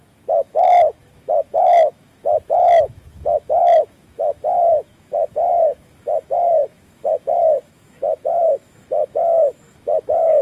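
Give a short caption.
Spotted dove bow-cooing.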